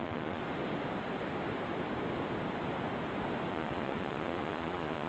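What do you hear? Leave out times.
Ocean surf on a sandy beach, a steady, unbroken rush of noise with some wind.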